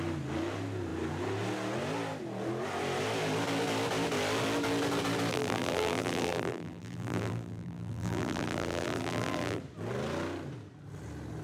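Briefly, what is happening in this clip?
Rock bouncer buggy's supercharged 6.0-litre V8 revving hard as it climbs, the pitch rising and falling again and again.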